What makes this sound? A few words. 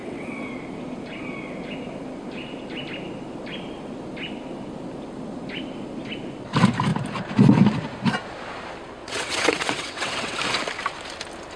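firewood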